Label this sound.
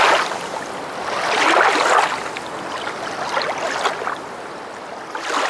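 water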